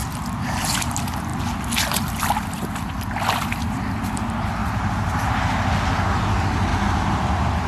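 Water sloshing and gurgling as a foot steps through soft creek mud and shallow water, with a few short crackles in the first half.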